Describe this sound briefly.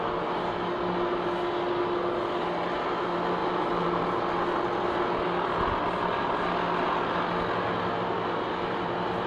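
Lucas horizontal boring mill running a slow, heavy-feed face-milling pass across a heat exchanger plate.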